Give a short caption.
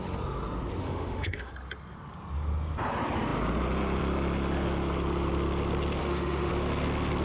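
Small motor scooter engine running steadily.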